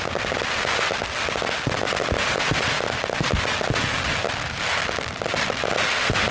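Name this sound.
fireworks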